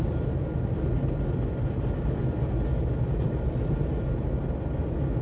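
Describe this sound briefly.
Freight train of covered hopper cars rolling steadily past a level crossing, a continuous low rumble heard muffled from inside a stopped car.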